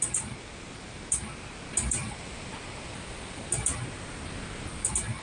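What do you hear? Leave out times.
Computer mouse clicking: six faint, sharp clicks at irregular intervals, most of them heard as a quick double tick.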